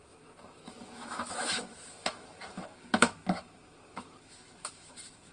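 A small wooden case and its braided cord being handled on a work mat: a soft rustle of the cord about half a second in, then a few light knocks and clicks of wood, the sharpest a little past the middle.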